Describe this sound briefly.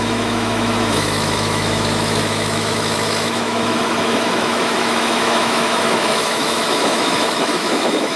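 MAN 480 hp truck engine running steadily, the engine that drives a drum wood chipper.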